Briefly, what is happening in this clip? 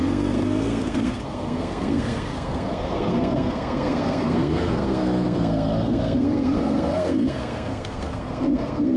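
Dirt bike engine heard from on board, revving hard and constantly rising and falling in pitch with the throttle while climbing steep, rocky ground.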